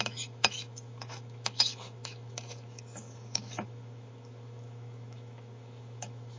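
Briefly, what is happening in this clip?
Metal spoon clinking and scraping against a ceramic bowl while the last of the rice congee is scooped out.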